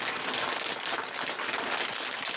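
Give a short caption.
Thin plastic NBC poncho crinkling and rustling as its hood is pulled up over a gas mask and adjusted by hand, a steady run of fine irregular crackles.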